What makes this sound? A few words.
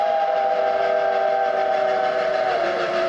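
steam locomotive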